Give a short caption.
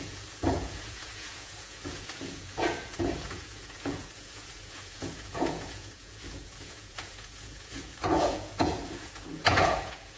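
Ground chicken and onion sizzling in a nonstick frying pan, stirred with a spatula that scrapes and knocks against the pan at irregular intervals.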